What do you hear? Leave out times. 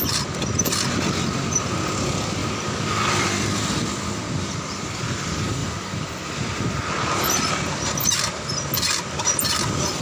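Riding noise of a bicycle picked up at its handlebars: a steady low rumble of tyres and wind.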